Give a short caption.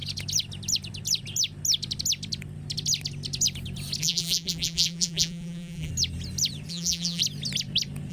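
Bar-winged prinia (ciblek) singing.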